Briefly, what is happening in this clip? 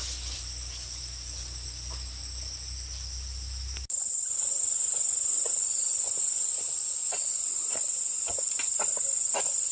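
Insects chirring in a steady, high, continuous drone.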